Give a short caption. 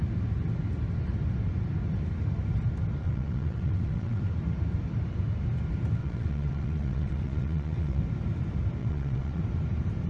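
Steady airliner cabin noise on approach: a constant low rumble of engines and airflow, with a faint steady whine above it.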